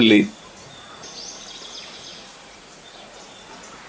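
A man's voice finishes a word in the first half-second. Then comes faint outdoor background with a brief high bird twittering about one and a half seconds in.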